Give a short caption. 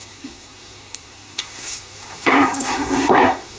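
Small screw being driven by hand with a Pozidriv screwdriver into a plastic block, a string of faint ticks as it turns.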